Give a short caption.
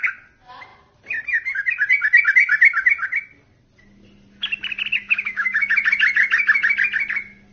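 Yellow-vented bulbul singing in full voice.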